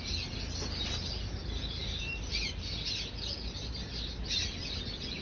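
Caged birds chirping: many short, high chirps again and again, over a steady low background rumble.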